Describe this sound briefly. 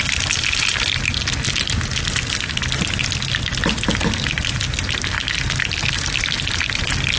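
Steady crackling sizzle of food frying in a pan.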